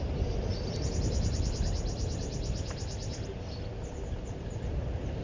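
A steady low rumble of noise, with an insect's high, rapidly pulsing trill of about ten pulses a second that starts about half a second in and stops some two and a half seconds later. A few faint high chirps follow.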